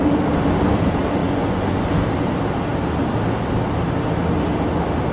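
Steady, even background noise, strongest in the low range, with a faint steady hum running through it.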